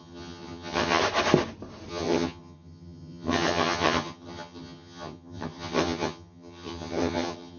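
Hands dredging chicken pieces in flour inside a plastic tub: soft rubbing and scraping of meat and flour against the plastic, in a run of short bursts.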